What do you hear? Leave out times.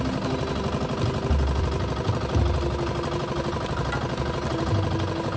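Outrigger boat's small engine running steadily at low revs, with irregular low thumps over it.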